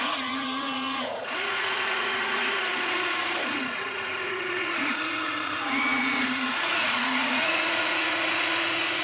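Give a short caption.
Electric gear motors of a Huina 1593 RC excavator model whining as the boom, arm and bucket work.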